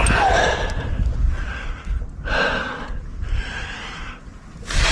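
A climber breathing hard: about five loud, heavy breaths, roughly one a second.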